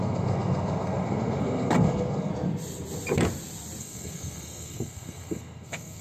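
Maruti Suzuki 800's car doors being shut: two solid thuds about a second and a half apart, followed by a few light latch clicks near the end.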